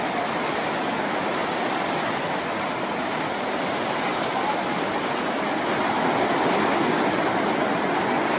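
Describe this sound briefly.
Ocean surf washing onto a beach.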